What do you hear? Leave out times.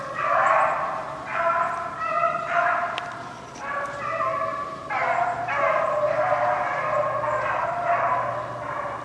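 A pack of rabbit hounds baying on a swamp rabbit's trail, several voices overlapping almost without a break and pausing only briefly a few times.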